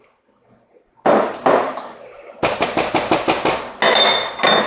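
Wire whisk clicking and rattling against the sides of a stainless steel pot of thick sauce, quick clicks about eight a second, then a few louder clinks, one with a short ringing note.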